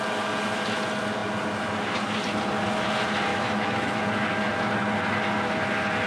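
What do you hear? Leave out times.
Combine harvester working a corn field: a steady engine and machinery drone with a held whine.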